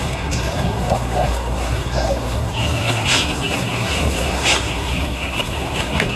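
Olde English Bulldogge puppies playing and scuffling, with a few short squeaks early on and scattered light clicks. From about two and a half seconds in, a bird chatters in quick, high chirps for about three seconds.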